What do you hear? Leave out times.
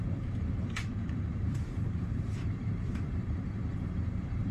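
Overloaded Miele Softronic W3523 front-loading washing machine running with a steady low rumble of motor and drum.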